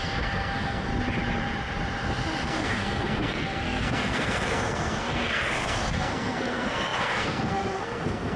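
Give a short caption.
Riding noise picked up by an action camera on a moving e-bike: wind rumble on the microphone and road noise.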